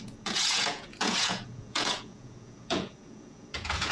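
Metal ladle scraping and knocking against a plate as cut okra is pushed off it into an aluminium wok of simmering broth: about five short clattery strokes, some brief scrapes and some sharp taps.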